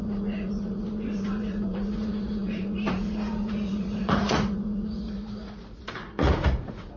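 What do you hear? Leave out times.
Small fluted metal pie pans clicking and knocking on a wooden table as the dough is pressed and trimmed off their rims.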